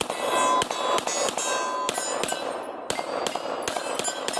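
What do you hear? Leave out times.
Beretta 92FS 9mm pistol fired in a fast string of about fifteen shots, with steel targets ringing from the hits.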